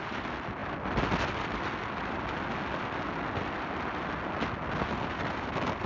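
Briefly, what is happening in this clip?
Wind buffeting the microphone from a moving passenger train: a loud, steady rush with irregular crackles and thumps, over the running rumble of the coaches on the track.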